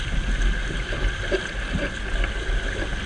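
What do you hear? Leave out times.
Water rushing and splashing in the wake of a small sailboat under way, with wind rumbling on the microphone.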